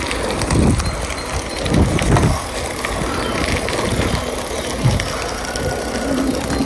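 Bicycle rolling over a gravel path: steady tyre rumble, with the frame and handlebars jolting in several sharp bumps.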